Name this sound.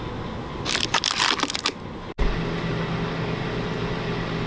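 car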